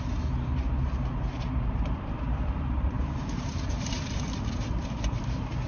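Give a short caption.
Burrito eating: paper wrappers crinkling and mouth sounds of chewing.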